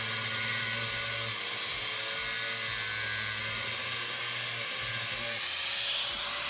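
Angle grinder cutting disc grinding through corroded steel of a car seat's mounting, a steady loud cut.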